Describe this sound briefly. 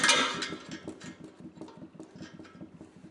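Steel tools clinking and striking against a cast-iron radiator's seized threaded fitting as it is worked to break the seal.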